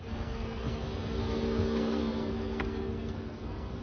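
A woman's shout of "Honey!" at the very start. Then a motor vehicle's engine runs with a steady hum that swells to a peak and fades out before the end, over wind rumble on the microphone.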